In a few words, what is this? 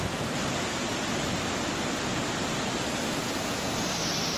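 waterfall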